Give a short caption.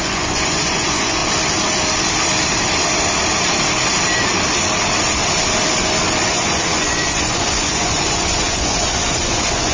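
Dewulf Kwatro self-propelled harvester lifting chicory roots, its engine and lifting machinery running with a loud, steady mechanical noise.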